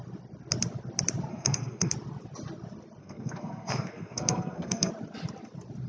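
Computer keyboard typing: short runs of a few keystrokes at a time, with brief pauses between the runs.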